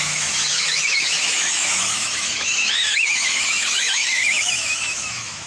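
Electric 4WD off-road RC buggies racing: a high-pitched whine from their electric motors and geared drivetrains over a hiss, wavering up and down in pitch about halfway through.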